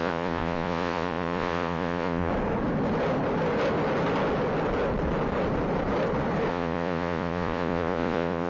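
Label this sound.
freight train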